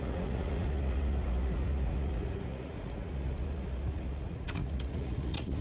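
Car running, a steady low rumble of engine and road noise that eases off about two seconds in, with a few sharp clicks near the end.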